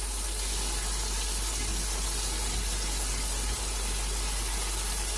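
Tomato and green-chili masala frying in oil in a pan, giving a steady, even sizzle.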